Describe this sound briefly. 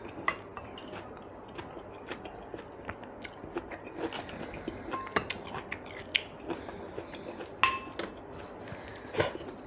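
Close-up eating sounds: chewing, and sipping or slurping soup off a wooden spoon.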